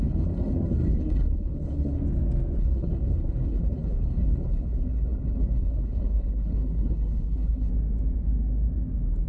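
Car driving: a steady low road rumble that cuts off abruptly about nine and a half seconds in.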